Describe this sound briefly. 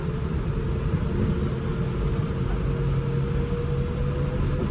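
Diesel engine of a KSRTC Sarige bus heard from on board on a hairpin ghat road, running under load with a steady rumble.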